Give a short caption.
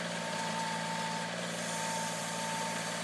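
Kubota L35 tractor-loader-backhoe's diesel engine running steadily while its hydraulic functions are worked.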